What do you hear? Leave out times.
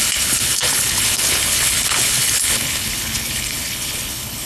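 Glazed meat sizzling in a square grill pan over a campfire.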